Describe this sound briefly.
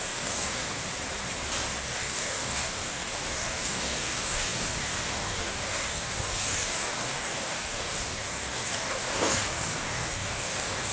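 Steady hiss of rain with water splashing as a person runs, wades and crawls through shallow rainwater pooled on a flat concrete roof.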